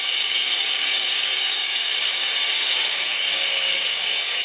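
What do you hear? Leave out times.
Angle grinder with a diamond blade cutting into a concrete block through a dust-extraction cutting cowl: a steady, high grinding hiss of the blade in the concrete over the running motor.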